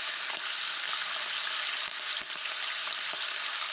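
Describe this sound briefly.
Bacon sizzling and crackling in a grill pan on a portable gas stove, a steady frying hiss full of small pops.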